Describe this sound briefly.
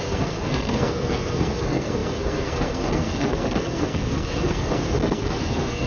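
Ferronor DT12002 diesel locomotive running along the line, heard from on board: a steady low engine drone under the continuous clatter of the wheels over the rails.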